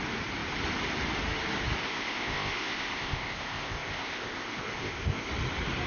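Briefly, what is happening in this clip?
Sea waves breaking and washing against basalt column rocks, a steady rushing surf, with wind gusting on the microphone.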